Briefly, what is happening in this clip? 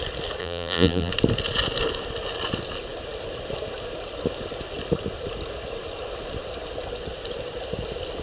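Mountain-river current heard from underwater: a muffled, continuous gurgling rush with many irregular clicks and knocks, swelling louder a few times.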